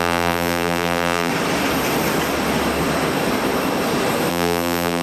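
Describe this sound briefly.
Airbus A340-300's four CFM56 jet engines running at taxi idle as the airliner rolls along the taxiway, a steady rushing hum.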